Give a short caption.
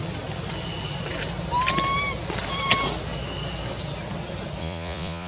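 Outdoor ambience.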